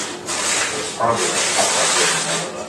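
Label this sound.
whispering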